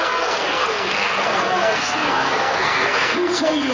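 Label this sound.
combine harvester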